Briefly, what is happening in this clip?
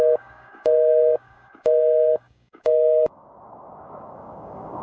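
Telephone busy signal.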